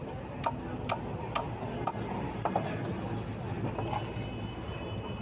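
Sharp clicks and cracks, about six in three seconds, as fish flesh and bone are sliced against a fixed bonti blade.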